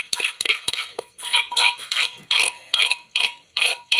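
A spoon clinking and scraping against a dish in quick, even strokes, about three or four a second, as food is mixed.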